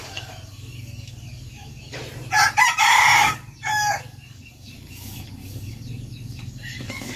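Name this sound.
rooster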